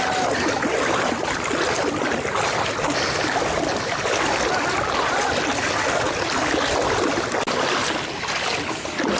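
Legs wading through knee-deep floodwater, sloshing and splashing with each step.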